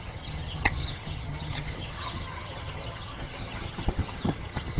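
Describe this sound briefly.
Hoofbeats of a horse cantering on an arena's sand footing.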